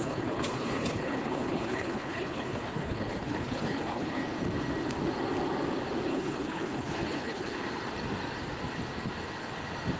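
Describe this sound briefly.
Steady, distant rumble of an Airbus A340-200's four CFM56 jet engines on final approach.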